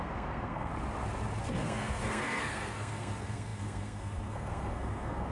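A classic Pontiac GTO's V8 engine running steadily as the car is driven, heard from inside the cabin as a low rumble with road noise.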